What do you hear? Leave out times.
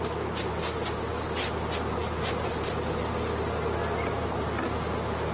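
Honeybees buzzing steadily as they are brushed off a comb frame into an open hive.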